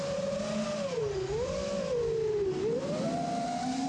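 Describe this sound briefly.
A 5-inch freestyle FPV quadcopter's brushless motors and propellers whining, heard close from the quad's own camera. The pitch keeps rising and falling with the throttle.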